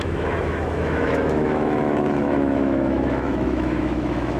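Radial engine and propeller of a Val dive bomber flying low past. The sound grows to its loudest in the middle, and its pitch falls as the plane goes by.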